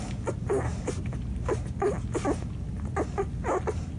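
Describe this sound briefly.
Nine-day-old Airedale terrier puppies grunting while nursing: many short, soft grunts in quick, irregular succession.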